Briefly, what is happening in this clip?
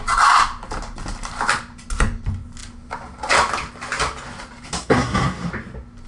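Cardboard trading-card hobby box being opened and its packs pulled out: cardboard tearing and scraping, with scattered taps and rustles.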